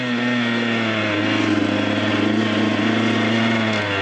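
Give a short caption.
Dirt bike engine ridden along a trail, its pitch repeatedly rising and falling with the throttle, with quick climbs in revs a couple of times and steadier running in between.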